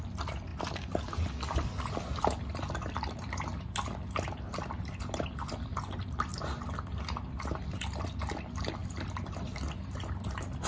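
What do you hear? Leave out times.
Shiba Inu dogs lapping water from a bowl: a steady run of quick, wet tongue laps.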